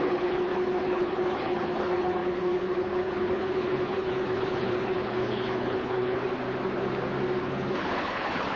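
A vehicle running at a steady speed: a steady drone with several held tones. About seven and a half seconds in, the tones drop away, leaving an even rushing noise.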